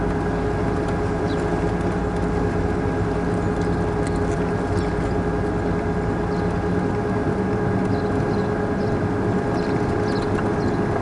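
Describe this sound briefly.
Military patrol vehicle's engine running steadily as it drives, heard from the open gun turret, with a steady whine over a low hum.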